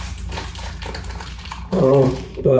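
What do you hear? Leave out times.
Handling noises of a plastic candy bag being rustled and folded shut.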